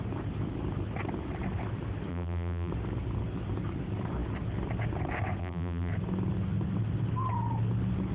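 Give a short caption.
Domestic cat purring steadily at close range.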